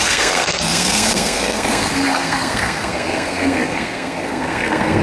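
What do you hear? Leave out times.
Old Tri-ang OO gauge model locomotive running slowly around the layout, a steady mechanical running noise of motor and wheels on the track with a faint hum.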